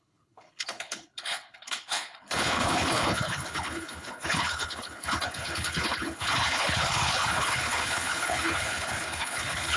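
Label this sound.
motorcycle engine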